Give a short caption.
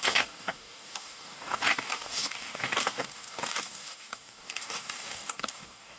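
Footsteps climbing over rock and loose stones.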